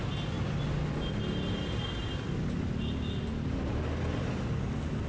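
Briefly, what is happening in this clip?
Dense road traffic heard from a scooter in a slow queue: vehicle engines running close by, with short horn beeps at intervals.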